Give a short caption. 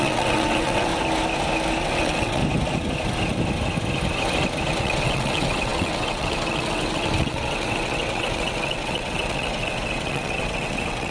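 Scania R420 truck's diesel engine idling steadily, with a constant high hiss over the rumble.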